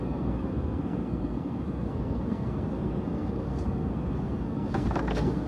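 Steady low rumble of a vehicle driving along a bumpy road, heard from inside the cab, with a brief clatter about four and a half seconds in.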